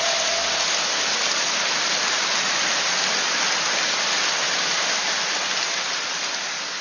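A steady, even hiss, like rain or static, that fades away to silence over the last few seconds.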